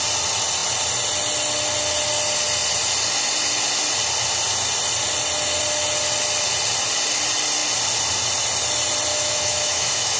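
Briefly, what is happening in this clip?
Mini 6090 CNC router spindle running at high speed with a steady high-pitched whine as the cutter engraves a sheet, under a lower tone that keeps starting and stopping.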